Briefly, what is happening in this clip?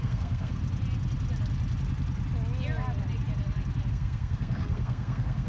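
Off-road vehicle engine idling steadily, a continuous low rumble, with several people talking over it.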